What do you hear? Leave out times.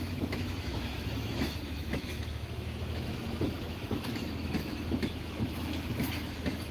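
Egyptian Railways passenger coaches rolling past on steel rails, wheels clacking sharply and repeatedly over the rail joints over a continuous rumble.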